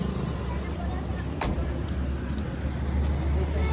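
Low, steady rumble of street traffic, with a single sharp click about one and a half seconds in.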